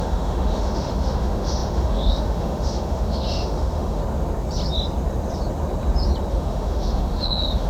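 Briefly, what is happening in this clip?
Small birds chirping now and then, short high calls scattered through, over a steady low rumble of outdoor background noise.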